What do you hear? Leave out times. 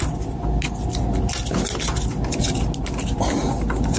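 Hands working the opened plastic turn signal switch housing from a Honda Silver Wing 600's handlebar.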